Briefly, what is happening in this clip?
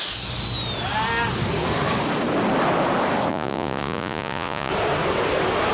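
A TA-4 Skyhawk jet flying past.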